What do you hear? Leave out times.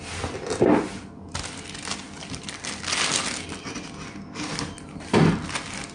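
Cardboard box being opened and unpacked by hand: irregular taps, knocks and scraping rustles of cardboard flaps and a moulded pulp insert.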